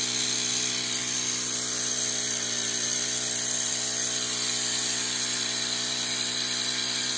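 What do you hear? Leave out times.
Power sprayer's pump motor running at a steady speed, driving pesticide spray through the hose line to the spray lance.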